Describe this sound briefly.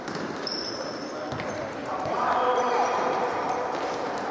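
Futsal ball being kicked and bouncing on an indoor court, with sharp knocks and short squeaks, and players' voices calling out, all echoing in a large sports hall.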